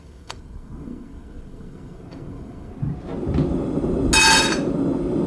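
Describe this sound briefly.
A run of kitchen sounds. First a blender or food processor whirring and spinning down, its pitch falling as it stops.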